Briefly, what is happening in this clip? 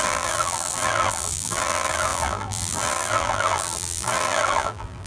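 Graco Magnum X5 airless paint sprayer spraying cedar stain.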